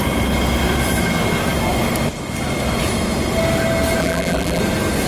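Kawasaki C151 metro train standing at a platform: a steady hum from its on-board equipment with thin, steady high tones. A short mid-pitched whine comes in about three seconds in and lasts about a second.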